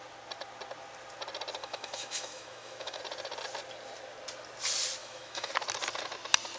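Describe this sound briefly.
A small animal scratching and scrabbling inside a bedroom wall: fast, irregular light scratches and clicks.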